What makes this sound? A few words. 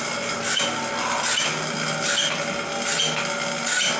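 exercise equipment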